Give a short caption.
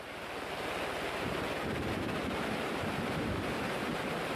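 Forest ambience: a steady high-pitched insect chorus with scattered small clicks.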